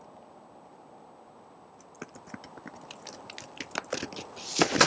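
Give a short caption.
A moose right at the trail camera making crunching sounds.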